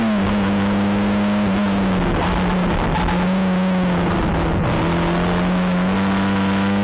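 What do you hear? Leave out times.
Lada 2107 rally car's engine heard from inside the cabin, very loud, driven hard on a special stage.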